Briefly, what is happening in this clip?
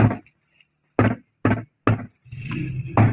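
Heavy butcher's cleaver chopping beef on a round wooden log chopping block: about seven sharp chops at an uneven pace, with a short pause after the first.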